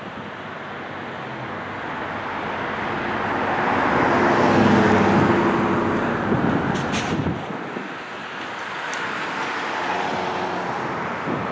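Two EMD GP38-2 diesel locomotives working hard upgrade at full throttle as they approach, their 16-cylinder engines running with a steady drone. The sound swells to its loudest about four and a half seconds in, eases off, and builds again near the end.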